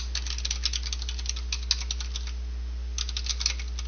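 Typing on a computer keyboard: quick runs of key clicks with a brief pause a little past halfway, over a steady low hum.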